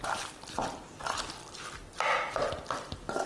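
Metal spoon mixing raw minced pork and chicken with spices in a stainless steel bowl: irregular wet strokes, two or three a second, with sharp clicks of the spoon against the bowl.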